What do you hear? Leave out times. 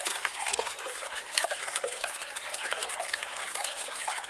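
A small stream of water pouring into a koi pond: a steady trickle made of many small splashes.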